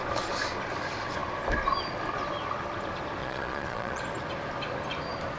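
A steady mechanical hum with a few faint, short, high chirps in the second half.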